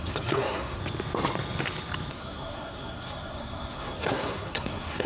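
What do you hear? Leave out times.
Tennis ball struck by rackets during a rally on an outdoor hard court.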